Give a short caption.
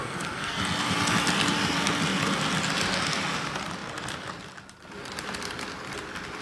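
HO scale model trains rolling along the track, with a rapid light clicking from the wheels over the rail joints.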